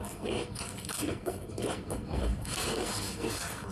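A person chewing food close to the microphone, with many small, irregular crunches and mouth sounds.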